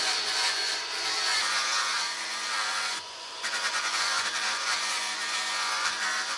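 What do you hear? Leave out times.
Cordless angle grinder with an abrasive disc running against white oak and plywood, grinding wood with a steady high whine.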